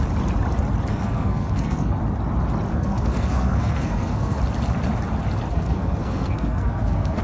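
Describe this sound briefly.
Gentle sea water lapping against concrete wave-breaker blocks.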